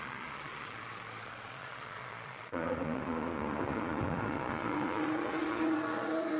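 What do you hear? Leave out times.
Several cars passing one after another through a corner of a racetrack. Their engine notes rise and fall in pitch, and the sound changes abruptly several times where one pass is cut to the next.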